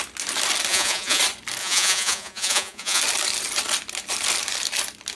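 Clear plastic poly bags of small plastic building bricks being handled and shuffled, the film crinkling continuously, with light clicks of bricks knocking together inside.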